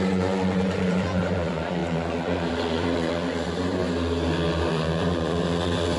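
Several speedway motorcycles, each with a 500 cc single-cylinder methanol engine, racing around the track: a steady, loud engine drone whose pitch wavers as the riders work the throttle through the bend.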